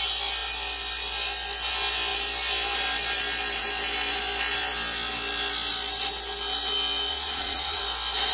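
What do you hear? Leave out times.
Porter-Cable bench grinder's abrasive wheel grinding the edge of a steel lawn mower blade: a steady, harsh hiss of metal on the stone over the even hum of the motor, unbroken throughout. The blade is badly damaged and is being ground back to a sharp edge.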